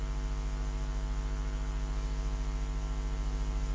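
Steady electrical mains hum in the recording: a low, unchanging drone with a stack of evenly spaced overtones over a faint hiss.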